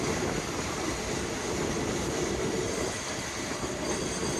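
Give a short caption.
Train running on the rails: steady rolling wheel noise with a faint high-pitched wheel squeal.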